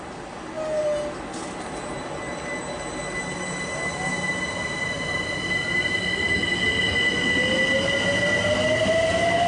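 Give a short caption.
London Overground Class 378 Electrostar electric train accelerating, its traction motors whining in a rising pitch over a steady high whistle.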